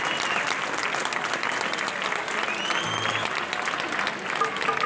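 Crowd applauding, a dense run of many hands clapping.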